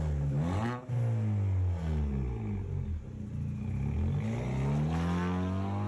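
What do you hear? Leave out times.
Ford Focus 1.5 EcoBoost turbo engine revved through the open vacuum exhaust valve of a resonator-deleted exhaust.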